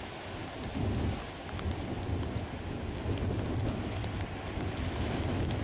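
Heavy storm surf breaking on a rocky shore: a steady rush of churning whitewater that swells louder with crashing waves about a second in and again near the end, with fine high crackles throughout.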